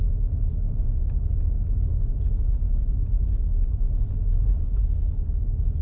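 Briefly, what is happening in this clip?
Car driving along a rough country lane, heard from inside the cabin: a steady low rumble of engine and tyres.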